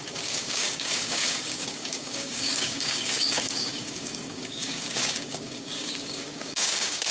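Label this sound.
bird, straw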